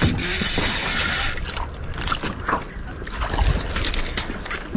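A hooked fish splashing at the water's surface as it is reeled in beside a small boat. There is a steady hiss for the first second and a half, then scattered light splashes and clicks.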